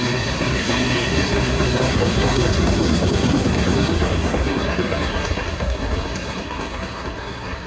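Loaded ethanol tank cars of a freight train rolling past on the rails, the wheels clattering over the track. The noise is loudest about three seconds in and then fades as the end of the train moves away.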